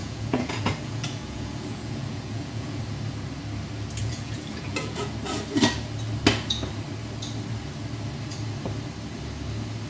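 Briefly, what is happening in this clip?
Kitchen utensils and dishes clinking and knocking on a counter, about a dozen short, sharp clinks at irregular intervals, over a steady low hum.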